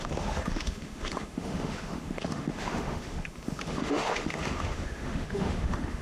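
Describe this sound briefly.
A small hooked fish splashing at the surface as it is reeled in and swung out of the water, with irregular clicks and knocks of the tackle being handled.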